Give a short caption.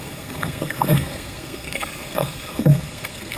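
Kayak paddle strokes.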